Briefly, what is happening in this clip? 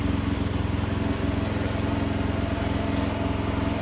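Small petrol engine of a walk-behind rotary tiller running steadily.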